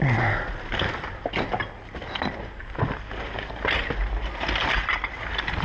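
Irregular knocks, cracks and crunches of wood and debris, a few of them sharper and louder about three and a half and four and a half seconds in.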